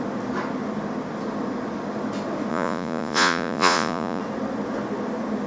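Jewellery laser welding machine running steadily through its start-up self-check and capacitor charging, a constant machine hum. Two short sharp noises come about half a second apart, a little past halfway.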